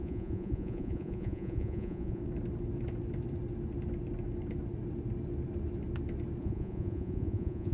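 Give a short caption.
Airbus A330-300 heard from inside the cabin while taxiing: the jet engines give a steady low rumble with a constant droning tone, and the wheels rumble over the taxiway.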